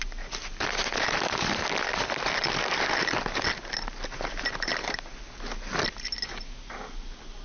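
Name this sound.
axe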